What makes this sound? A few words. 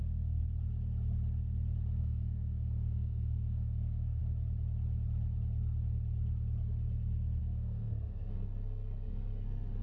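boat engine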